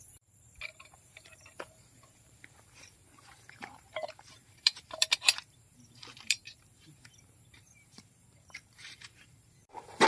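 Scattered small metallic clicks, taps and scrapes of hands working the steel fittings of a porcelain disc insulator string, fitting a pin into its ball-and-socket coupling. A faint steady high whine runs underneath, and a louder brief knock comes near the end.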